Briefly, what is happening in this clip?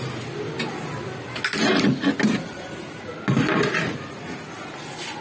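Spanner clinking and rattling on a car radiator's mounting bolts and metal bracket as they are undone, with the radiator knocking against the cabinet top. The clinks and knocks come irregularly, in clusters.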